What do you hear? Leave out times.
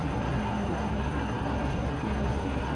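A steady low mechanical drone, like a nearby engine or machinery running at an even speed.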